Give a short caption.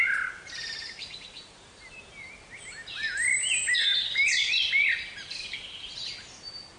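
A songbird sings long, varied phrases of quick, high notes.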